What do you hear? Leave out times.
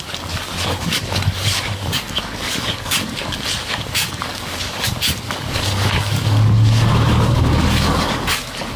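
Footsteps on a pavement with the rub and knock of a hand-held phone, as the phone is carried while walking.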